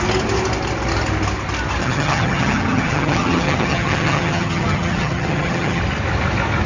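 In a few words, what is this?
drag race car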